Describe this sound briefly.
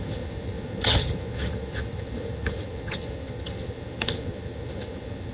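Small plastic clicks as a Peri's Ink lip-tint bottle is handled and its screw cap is twisted open and pulled off.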